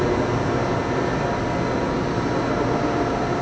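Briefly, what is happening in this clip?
Steady, even room-tone hiss with a faint steady hum, like a large hall's ventilation picked up by the camera microphone. There are no distinct events.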